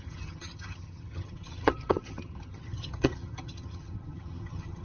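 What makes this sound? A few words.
metal parts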